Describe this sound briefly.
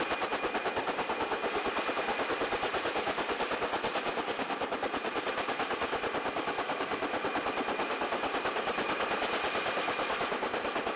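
Kaman K-MAX helicopter's intermeshing twin rotors beating rapidly and steadily, with a steady high whine running over the beat.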